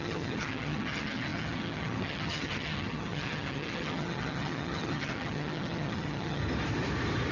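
Loud, continuous metalworking clatter: sheet steel rattling and knocking, with sharper hits coming irregularly every half second or so.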